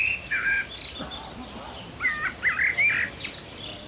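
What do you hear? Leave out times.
A songbird singing short, similar warbled phrases over and over, with brief pauses between them, over a faint steady hiss.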